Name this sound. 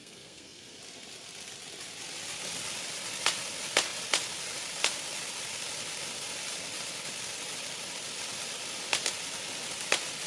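firework fountain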